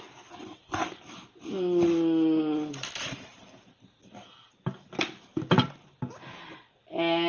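A cardboard shipping box is handled, with a few scattered knocks and scrapes. A woman's drawn-out wordless vocal sound is heard twice: a held tone a couple of seconds in, and another near the end that rises slowly in pitch.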